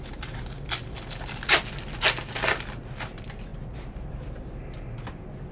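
Trading cards sliding and rustling against each other as a stack is flipped through by hand: about five short swishes between one and three seconds in, then only a faint low hum.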